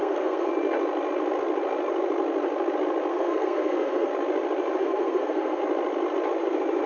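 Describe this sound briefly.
Diesel engines of a JCB 3DX backhoe loader at work and of a tractor idling, running steadily, with the rattle of the machinery and a few sharp metallic knocks from the working arm and bucket.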